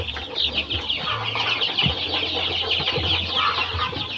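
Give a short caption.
A large flock of about 400 chicks, around 40 days old, peeping continuously, with many high cheeps overlapping.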